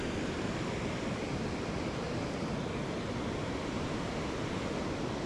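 Steady rush of river water pouring over the rocky shoals below a spillway, with one sharp click about a third of half a second in.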